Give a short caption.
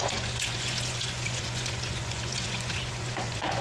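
Breakfast sausages sizzling in hot oil in a frying pan, with steady crackling and scattered spitting pops, a few of them louder. A steady low hum runs underneath.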